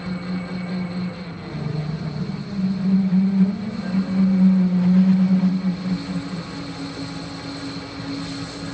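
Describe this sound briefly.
Metal lathe running with a parting tool cutting into an aluminium bar, with a steady whine from the cut.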